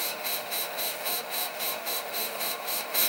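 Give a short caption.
Sieg SC3 mini lathe running at about 200 RPM while its tool turns down a cast iron bar.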